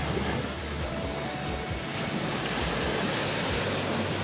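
Small waves washing onto a sandy shore, with wind gusting over the microphone.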